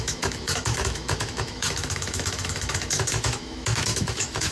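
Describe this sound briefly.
Fast typing on a low-profile computer keyboard: dense runs of key clicks in uneven bursts.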